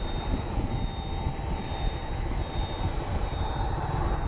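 Steady, heavy low rumble of street traffic, with a faint high beep repeating at an even pace.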